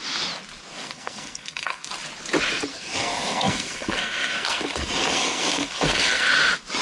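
Crunching and rustling of mangrove twigs and leaves, with a few sharp snaps, as a collapsible crab pot's rope is untangled from the roots and the pot is pulled free.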